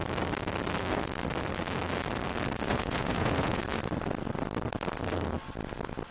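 Wind rushing over the microphone of a camera on a Yamaha R15 motorcycle riding at highway speed, with a steady low hum beneath. Near the end the rush drops away suddenly, leaving quieter ticking.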